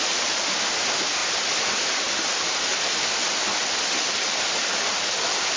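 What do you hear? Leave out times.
Waterfall pouring down a rock face into a plunge pool: a steady, even rush of falling water, bright and hissy, without a break.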